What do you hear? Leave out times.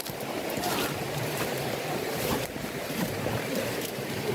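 Leaves and branches rustling and brushing against the body and camera while walking fast through dense undergrowth, with frequent short swishes and snaps.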